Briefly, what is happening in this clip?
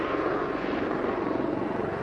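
Kawasaki OH-1 helicopter's twin turboshaft engines and rotor passing close by: a loud turbine whine with the rotor blades chopping.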